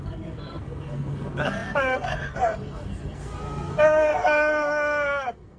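A man crying and wailing aloud: short sobbing cries in the first half, then one long held wail from about three and a half seconds in that sags in pitch and breaks off just before the end.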